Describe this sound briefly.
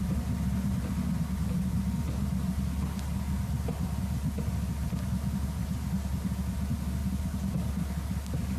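Steady low rumble picked up by an outdoor camera microphone.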